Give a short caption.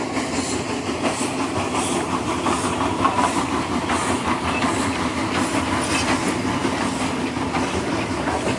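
A train running along the track: a steady rumble with wheel clicks over the rail joints.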